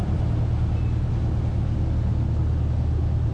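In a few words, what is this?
boat engine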